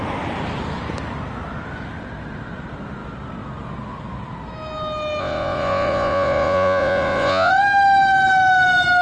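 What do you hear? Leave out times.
Fire truck sirens wailing.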